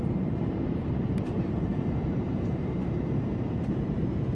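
Steady low rumble of jet engine and airflow noise heard inside an airliner's cabin on approach to landing, with a couple of faint clicks.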